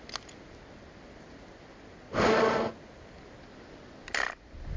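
A heavy exhale lasting about half a second, then a single sharp metallic click from the broken-open action of an Astra 850 12-gauge side-by-side shotgun as it is handled, with faint handling clicks before and a low rumble after.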